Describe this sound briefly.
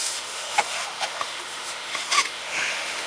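A handful of irregular sharp clicks and knocks as a ratchet tie-down strap is released and pulled off a beehive's lid, over a steady background hiss.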